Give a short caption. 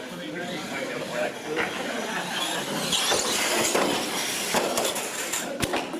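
Radio-controlled monster trucks racing, their motors and tires running under the steady chatter of people in a large hall.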